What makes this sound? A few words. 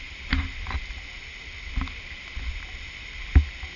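footsteps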